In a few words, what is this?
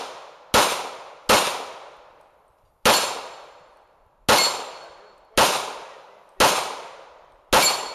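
pistol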